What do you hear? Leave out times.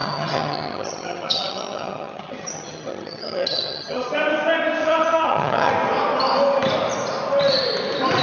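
Sounds of an indoor basketball game: a basketball bouncing on the hardwood court among players' shouts and calls, echoing in the gymnasium.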